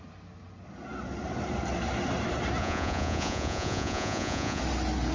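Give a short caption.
Tractors driving through a flooded ford: their diesel engines run under a steady rush and splash of water thrown up by the wheels and a loaded bale trailer.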